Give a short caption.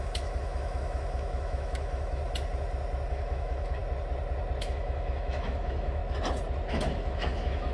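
Coal train with TasRail diesel locomotives 2051 and 2054 passing slowly: a steady, loud diesel engine and rolling rumble.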